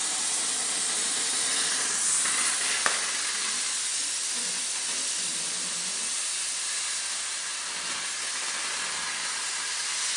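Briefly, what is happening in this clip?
Oxy-fuel cutting torch on a Victor pattern-tracing machine hissing steadily as its oxygen jet cuts through 5/8-inch steel plate.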